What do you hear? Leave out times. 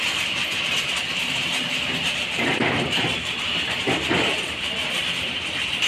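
Metal loom parts being handled onto a truck bed: a few short clanks and knocks over a steady mechanical din, with brief voices.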